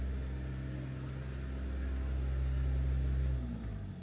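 A motor vehicle's engine running close by with a steady low hum, then dropping in pitch and fading out near the end.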